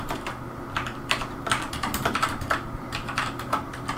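Typing on a computer keyboard: quick, irregular key clicks in short runs.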